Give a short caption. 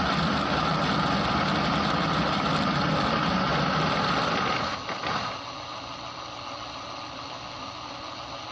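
Niche Zero coffee grinder running, its motor and conical burrs grinding espresso beans.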